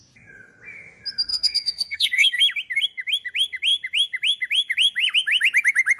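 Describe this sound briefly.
White-rumped shama (murai batu) singing loudly in varied phrases: fast trills of rapidly repeated notes and quick rising whistled sweeps, with short pauses between phrases.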